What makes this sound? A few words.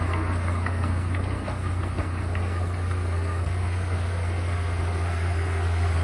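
bulldozer engine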